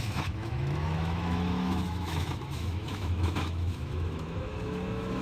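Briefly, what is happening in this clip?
Electric juicer running as carrots are pressed down its feed chute, the motor's pitch sagging and recovering several times as each carrot loads the cutting disc. Crunching as the carrots are shredded.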